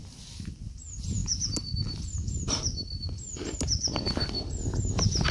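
A small songbird singing the same short phrase about four times, each a quick run of falling high notes ending on a brief held note. A few sharp clicks and a low rumble lie underneath.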